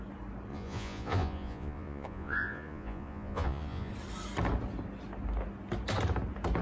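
Handling knocks of things set down on a desk: a spiral-bound sketchbook put down with one loud thump about a second in, then a laptop with an iPad on top moved into place with several lighter knocks.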